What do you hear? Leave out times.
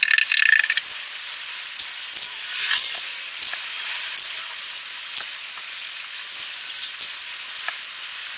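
Aerosol can of clear lacquer spraying.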